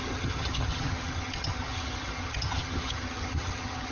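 A few sparse, light clicks at a computer as the code editor is switched to another file, over a faint low rumble.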